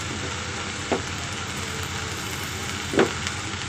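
Amaranth leaves frying in oil in an aluminium kadai, a soft, steady sizzle, with two brief clicks, about a second in and again near the end.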